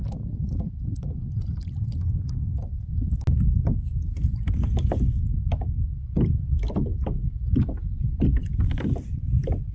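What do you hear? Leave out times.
Sit-on-top kayak being paddled across a lake: paddle strokes splashing and water slapping the hull, over a steady rumble of wind on the microphone.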